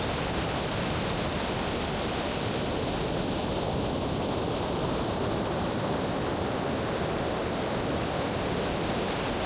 Playa Zipolite
Strong waves on the beach of Zipolite, estado de Oaxaca, Mexico. About 50m away from the sea.
2 x Primo EM272
beach, coast, field-recording, mexico, oaxaca, ocean, playa, sea, seaside, waves, zipolite